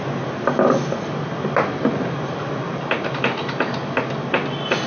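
Plastic junction box lid clacking as it is set in place, then a run of small sharp clicks, about three a second, as a screwdriver turns the lid screws.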